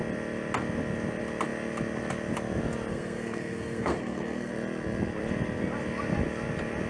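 An engine running steadily, with several sharp clicks or knocks over it, the loudest about four seconds in.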